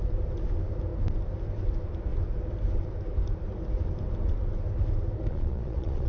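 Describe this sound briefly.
Wind buffeting a small action-camera microphone, heard as a steady, unsettled low rumble, with a faint steady hum underneath and a few light ticks.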